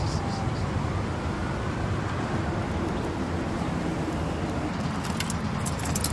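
Steady low outdoor rumble, then near the end a bunch of keys jangling and clicking against a car door lock.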